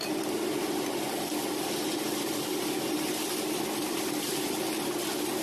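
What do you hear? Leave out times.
Cubed beef and diced tomatoes sizzling in a hot skillet as a spatula stirs them, over a steady low hum.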